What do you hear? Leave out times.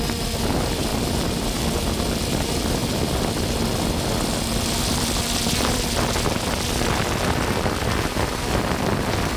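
3DR Solo quadcopter's motors and propellers whirring in flight, heard from the GoPro slung beneath it: a loud, steady rush of rotor noise and wind with a faint motor whine under it.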